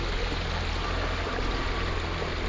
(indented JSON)
{
  "title": "石觀音坑, Gongguan Township - Small stream",
  "date": "2017-09-24 16:44:00",
  "description": "Small stream, traffic sound, Binaural recordings, Sony PCM D100+ Soundman OKM II",
  "latitude": "24.54",
  "longitude": "120.87",
  "altitude": "107",
  "timezone": "Asia/Taipei"
}